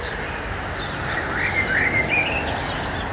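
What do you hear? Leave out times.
Small birds chirping and trilling in short repeated phrases over a steady low rush from a distant train passing along the far bank.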